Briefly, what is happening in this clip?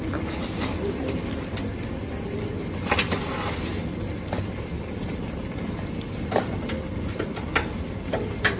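A dove cooing in soft, low notes.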